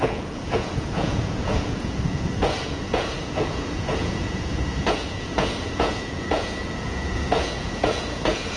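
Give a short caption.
Electric train pulling slowly into the platform: wheels clack over rail joints in a run of sharp clicks.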